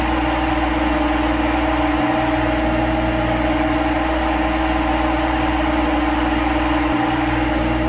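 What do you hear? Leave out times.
Simulated CNC lathe machining sound from a lathe-simulator program: a steady mechanical hum of the spindle turning and the tool cutting during a G72 facing cycle.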